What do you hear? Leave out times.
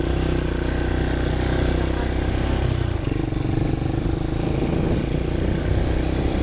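Off-road vehicle's engine running as it drives over a rough dirt trail.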